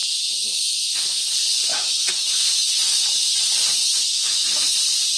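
Plastic bag crinkling and rustling in irregular crackles as it is handled and tied around a banana bunch, starting about half a second in, over a steady high-pitched hiss.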